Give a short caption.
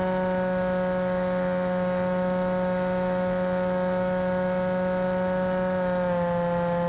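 The motor and propeller of a radio-controlled model plane, heard from a camera on board, running at a steady high-pitched buzz through flight.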